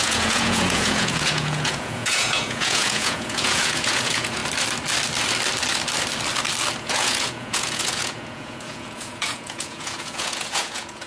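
Paper sandwich sleeve crinkling and rustling as a toasted egg sandwich is pushed into it and the paper is folded around it, in repeated crackly bursts that thin out and fade away near the end.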